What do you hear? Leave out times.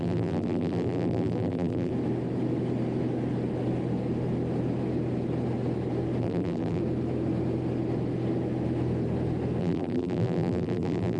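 Propeller aircraft's engine and propeller running steadily in cruise, heard from inside the cabin as a constant low drone with rushing airflow noise over it.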